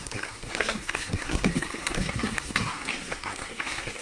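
A group of people running on a dirt road: many irregular footfalls, with indistinct voices among the runners.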